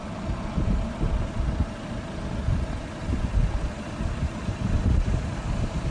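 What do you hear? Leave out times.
Wind buffeting the microphone: an irregular low rumble that comes in gusts, over a faint steady hum.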